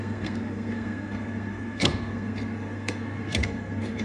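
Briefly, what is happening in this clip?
Scattered light clicks and ticks from small parts of an opened circuit breaker being handled.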